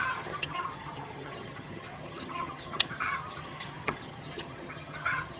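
Chickens clucking in short calls, with a few sharp snaps of vegetable stems being broken by hand.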